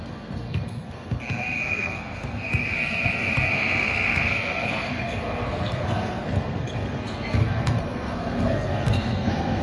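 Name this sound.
basketball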